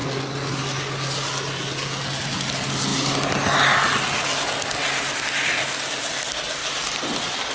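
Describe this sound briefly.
Steady rolling rattle and hiss of an N gauge model train running on its track, picked up close by the camera riding on the car.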